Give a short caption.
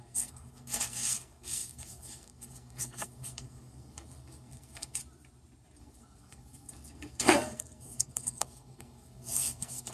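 Handling noise from the phone being moved about in the hand: fingers rubbing and tapping near the microphone, a scatter of small clicks and short scrapes.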